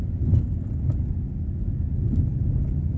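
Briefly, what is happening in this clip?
Engine and road noise inside the cabin of a moving car, a steady low rumble.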